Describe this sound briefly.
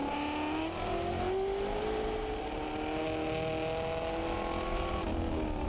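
Improved Production race car's engine heard from inside the cockpit under hard driving on track, its pitch climbing through the gears and falling as the driver lifts and shifts down for corners.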